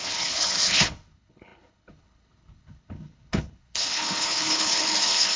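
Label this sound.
electric screwdriver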